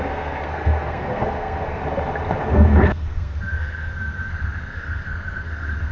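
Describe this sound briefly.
Muffled sound of water heard through a camera just under the surface, a busy sloshing noise over a low rumble.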